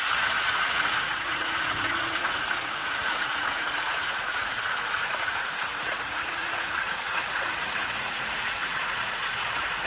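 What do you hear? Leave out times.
Garden water cascade: a sheet of water pours from a slot in a stacked-stone wall and splashes steadily into a shallow pebble-lined pool.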